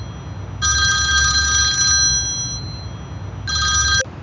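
Mobile phone ringtone ringing in repeated rings of several steady tones: one full ring about a second in, then a second ring near the end that cuts off abruptly after half a second as the call is answered.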